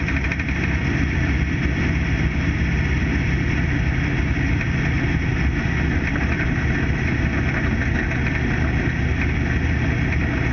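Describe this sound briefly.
Dirt-track factory stock race car's engine running hard at racing speed, heard from a camera mounted on the car: a loud, steady drone that hardly changes.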